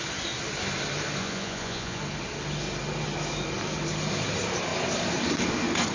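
An engine running steadily with a low hum, growing a little louder, with a few sharp clicks near the end.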